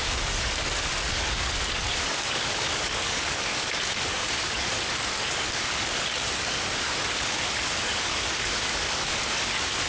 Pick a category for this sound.
Soundscapes > Nature